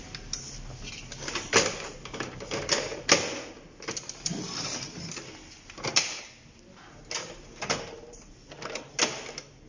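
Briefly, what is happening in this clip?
Irregular clicks and knocks of plastic and metal parts as an HP LaserJet 1320 laser printer's covers and panels are handled and pressed into place, with a few louder knocks.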